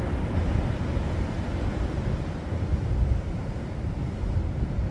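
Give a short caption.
Sea waves breaking and washing over a rocky shore, a continuous rushing surf, with wind rumbling on the microphone.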